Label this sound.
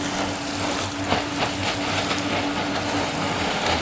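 boat engine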